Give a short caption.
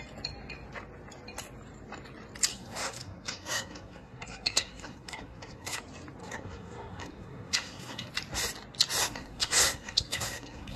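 Close-miked eating sounds: chewing and lip smacks over mouthfuls of rice and bracken stems, with wooden chopsticks clicking and scraping against a ceramic plate.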